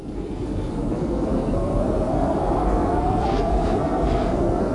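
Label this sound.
engine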